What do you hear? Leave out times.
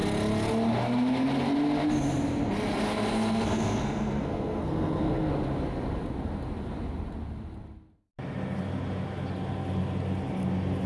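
2018 Abarth 595 Turismo's 1.4-litre turbocharged four-cylinder through its stock exhaust, driving through a tunnel with its pitch rising as it accelerates.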